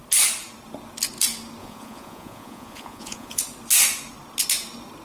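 Ruger GP100 revolver's action being worked by hand: two sharp metallic snaps of the hammer, about three and a half seconds apart, each followed about a second later by a pair of lighter clicks.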